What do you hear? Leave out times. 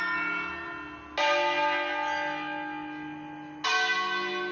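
Church bells in a campanile rung by hand 'a stanga' (by lever), several bells of different pitch sounding in turn.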